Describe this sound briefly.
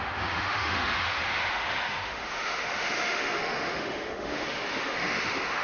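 Steady jet-engine noise from a Boeing 737-800's CFM56 turbofans, with wind rumbling on the microphone.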